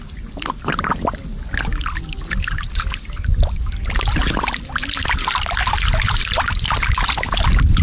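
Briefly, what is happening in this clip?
Large catfish thrashing in shallow, muddy paddy water: irregular splashing and slapping of water in bouts.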